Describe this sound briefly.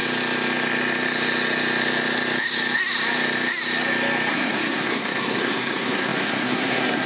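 A steady mechanical buzzing drone that runs unchanged throughout, with indistinct voices in the background.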